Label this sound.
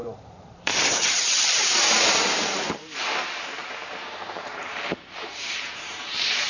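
model rocket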